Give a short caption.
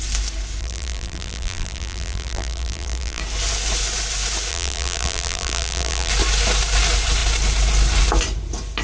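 Sliced onions hitting hot mustard oil in an aluminium kadai and sizzling steadily as they are stirred with a wooden spatula.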